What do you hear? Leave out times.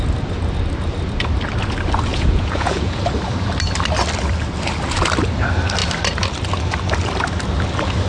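Water splashing and sloshing.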